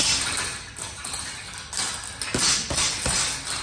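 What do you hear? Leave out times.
Boxing gloves landing on a hanging heavy bag: sharp slapping thuds, some single punches and some in quick combinations of two or three.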